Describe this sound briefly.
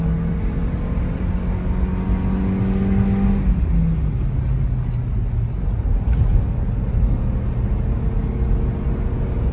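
Car engine heard from inside the cabin, driven hard on a wet road.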